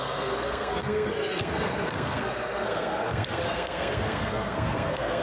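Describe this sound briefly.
Basketballs bouncing on a hardwood gym floor and dunks on the rim, with players' voices and shouts, all echoing in a large gym.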